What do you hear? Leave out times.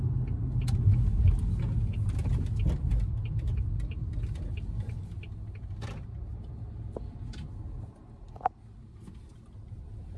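Road noise inside a moving car's cabin.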